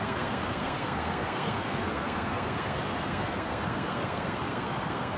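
Steady, even rushing of wind in a heavy snow squall, with no distinct events.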